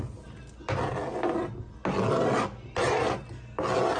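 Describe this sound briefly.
A metal spoon scraping vegetable trimmings off a plastic cutting board into a pan, in many short repeated rasping strokes with sharp taps of metal against the board and the pan.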